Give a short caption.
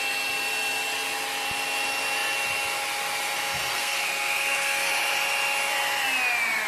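Freshly restored corded electric drill running with no load.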